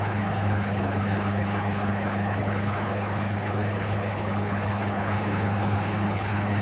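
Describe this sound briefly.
MerCruiser 3.7 L 470 four-cylinder marine engine running steadily on a dynamometer under full load, smooth, with no knocks or strange noises.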